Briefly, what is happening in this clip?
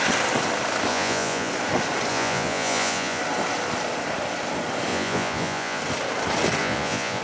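Eurocopter EC135 twin-turbine helicopter climbing away after takeoff: steady rotor and turbine noise.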